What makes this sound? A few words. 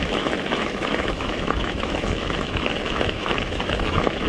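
wind noise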